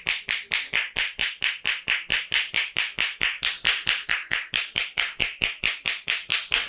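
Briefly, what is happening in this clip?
Head-massage percussion.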